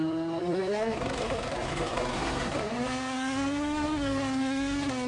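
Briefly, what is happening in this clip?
Rear-wheel-drive import drag car's engine held at steady revs on the starting line.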